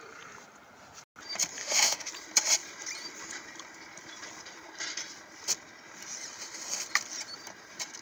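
Toy backhoe digger on a pedal tractor scooping snow: irregular scraping and crunching of the bucket in the snow, with a few sharper clicks from the arm, spaced a second or more apart.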